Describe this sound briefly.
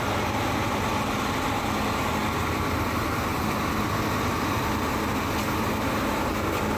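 Terex AC250-1 mobile crane's diesel engine running steadily, powering the hydraulics as the outrigger jacks are lowered to touch down for levelling.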